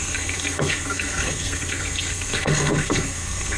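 Brake fluid trickling from a rear brake caliper's bleed nipple, through a clear bleed tube into a plastic catch bottle, during pressure bleeding. Two sharp clicks come about a second in and near three seconds.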